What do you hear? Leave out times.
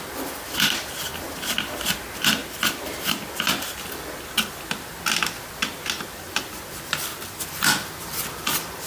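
Hands taking apart a small radio's plastic housing and circuit board: irregular plastic clicks, knocks and clatter.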